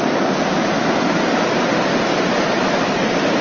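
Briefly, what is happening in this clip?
Steady wash of ocean surf breaking on the beach.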